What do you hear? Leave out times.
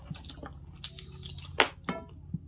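Fingers mixing and pressing cooked rice on a steel plate: soft wet squishes and scattered small clicks.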